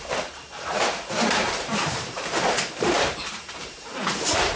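A karateka's gi snapping and bare feet sliding and stepping on a wooden floor as a kata is performed at speed: a run of short, sharp swishes and light thuds, roughly one every half second to second, with the loudest about four and a half seconds in.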